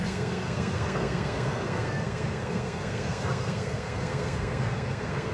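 Intermodal freight train's container well cars and trailer flat cars rolling past, a steady, loud noise of wheels on rail, heaviest in the low range, with no distinct rail-joint clicks.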